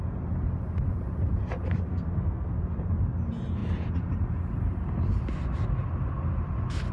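Road and engine noise heard inside a moving car's cabin: a steady low rumble, with a few faint clicks over it.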